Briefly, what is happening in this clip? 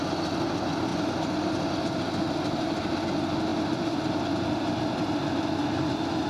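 Yanmar YH850 combine harvester's diesel engine and threshing machinery running steadily while it harvests rice.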